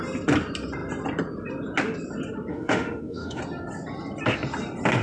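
Hard plastic panels of a drawer cabinet clicking and knocking as they are slotted and pressed into place, about six sharp clicks at irregular intervals.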